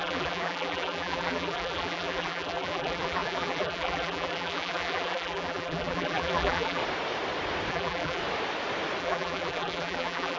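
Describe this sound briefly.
Steady rush of floodwater pouring through the open gates of the Big Bend Dam spillway on the Missouri River.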